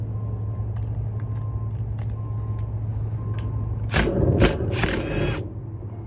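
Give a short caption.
Cordless drill with an 11/32 nut driver spinning off the condenser fan motor's mounting nuts, in about six short runs with pauses between. A steady low hum runs underneath.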